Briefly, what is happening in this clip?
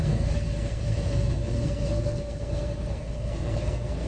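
Vehicle running at steady cruising speed, heard from inside the cab: low engine and road rumble with a steady hum held on one pitch.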